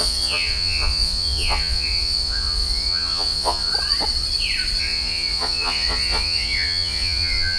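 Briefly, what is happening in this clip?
Red junglefowl hens fighting, giving many short, falling squawking calls, with sharp knocks from the scuffle in between.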